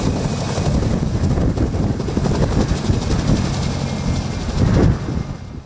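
A crop-spraying helicopter fitted with spray booms flying low nearby, its main rotor beating steadily over the engine noise. The sound fades out near the end.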